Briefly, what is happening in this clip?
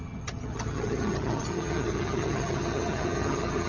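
Tractor engine running steadily, heard from inside the cab.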